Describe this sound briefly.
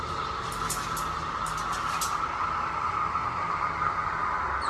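Espresso machine steam wand texturing milk in a metal pitcher: a steady hissing whine that grows a little louder, with a few light clinks.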